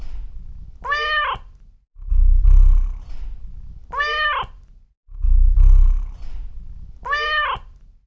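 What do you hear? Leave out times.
A tiger roaring in several long, rough bouts.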